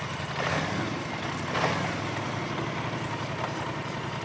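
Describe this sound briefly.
ATV (quad bike) engines idling and running at low speed, a steady low engine note.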